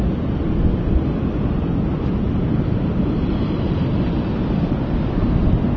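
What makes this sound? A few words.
wind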